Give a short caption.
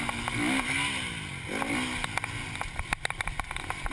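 KTM motocross bike's engine revving up and easing off again and again as it is ridden.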